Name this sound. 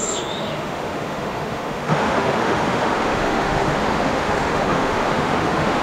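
river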